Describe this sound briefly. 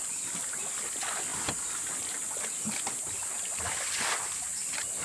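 Water splashing, sloshing and trickling as African elephants drink and wade in a shallow lake, sucking up water with their trunks and letting it pour out. There are scattered short splashes throughout, over a steady high-pitched buzz.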